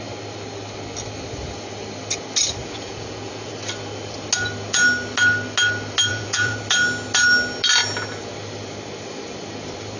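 Hand hammer striking red-hot steel on an anvil while the open end of an old wrench is forged into fork tines. A few light taps come first, then a run of about nine blows at two to three a second, each ringing briefly.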